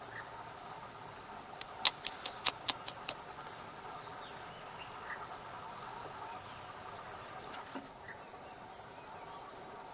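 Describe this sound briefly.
Steady high-pitched insect chorus, crickets singing in the jungle.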